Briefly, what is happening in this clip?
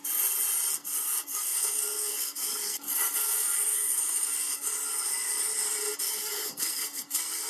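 Wood lathe running while a handheld turning tool cuts into a spinning vase blank of glued-up wooden panels: a steady hissing scrape of shavings over the lathe's motor hum, broken many times by brief gaps.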